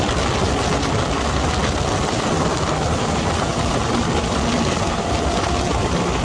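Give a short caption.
Sandrail dune buggy's engine running steadily as it drives over sand dunes, heard from inside the open roll cage.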